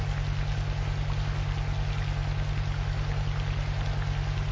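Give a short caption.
Layered background track of a subliminal audio.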